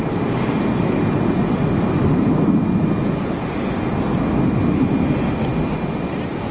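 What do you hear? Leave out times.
Airbus A330-223's two Pratt & Whitney PW4000 turbofans at takeoff thrust during the climb-out.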